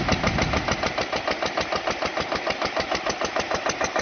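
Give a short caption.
Engine of a long-arm aquaculture aerator running steadily, its firing pulses coming in a fast, even chug.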